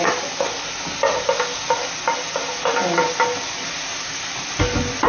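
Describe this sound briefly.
Cooked broccoli being tipped and scraped from a frying pan into a lightly sizzling pan of baccalà, a utensil knocking against the metal pans about a dozen times with short ringing clanks.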